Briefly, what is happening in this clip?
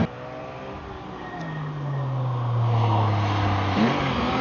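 Hill-climb competition cars, among them a Renault Clio and a BMW coupe, accelerating hard up the climb one after another. The engine pitch climbs and drops back with each upshift, over and over, and the sound changes abruptly a few times between cars.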